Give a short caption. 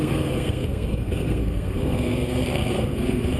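Rally car's engine running hard on a dirt stage, its note rising again and again as it accelerates through the gears, over steady wind and road noise on an outside-mounted camera.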